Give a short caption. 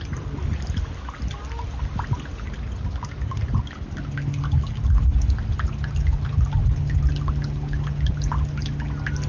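Shallow water trickling and lapping.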